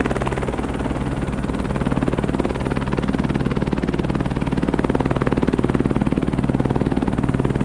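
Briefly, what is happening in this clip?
Steady rotor and motor noise of a rotorcraft in flight, an even drone with a regular low pulsing.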